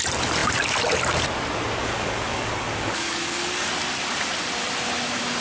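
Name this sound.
stream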